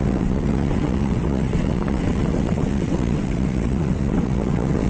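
Steady wind buffeting the microphone, with the rush of rough sea and breaking waves around the vessel beneath it.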